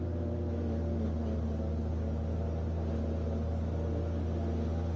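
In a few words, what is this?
engine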